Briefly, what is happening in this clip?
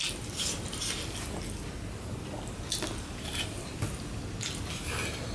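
Fingers mixing rice and mashed bhorta on a steel plate: scattered sharp clicks and short scrapes of hand and food against the metal.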